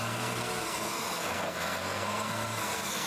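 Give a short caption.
A 5.9 Cummins diesel engine in a '95 Dodge Ram running as the truck moves.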